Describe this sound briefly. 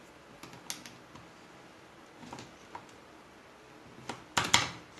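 Scattered sharp clicks as wooden XDA-profile keycaps are pressed down onto the blue-stemmed switches of a Ducky One 2 Mini mechanical keyboard.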